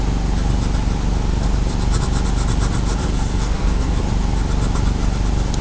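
Coloured pencil shading on paper: quick, even back-and-forth scratching strokes over a steady low hum.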